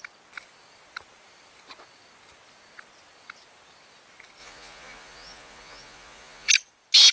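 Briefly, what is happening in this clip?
Male black francolin calling.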